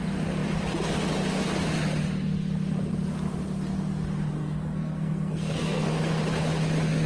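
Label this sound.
waves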